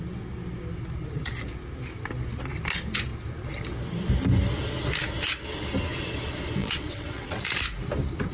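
Glock G23 Gen5 pistol being handled: a string of about nine sharp metallic clicks and clacks as its slide and action are worked by hand. The loudest is a heavier clack near the middle.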